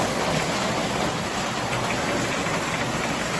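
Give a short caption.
Toy electric trains running on three-rail track: a steady whir and rumble of motors and wheels on the rails.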